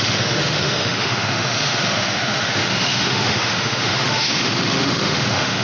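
Street traffic at close range: motorcycle engines and a truck engine running at low speed in a jam. A sharp click near the end.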